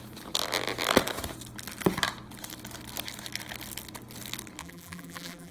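Thin plastic packaging of sliced deli meat crinkling and rustling as it is handled and opened, with two sharp clicks about a half and one and a half seconds in.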